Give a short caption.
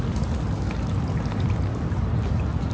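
Rain falling, with many scattered drops ticking close by over a steady low rush.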